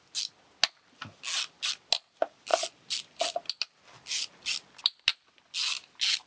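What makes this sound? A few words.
ratchet wrench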